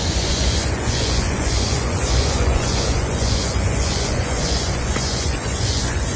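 Insects buzzing, a high-pitched buzz that pulses evenly about one and a half times a second and starts about half a second in, over a steady low rumble.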